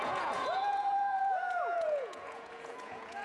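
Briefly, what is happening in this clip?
A basketball bouncing on a wooden gym floor during play, mixed with indistinct shouts from players and spectators, echoing in a large hall.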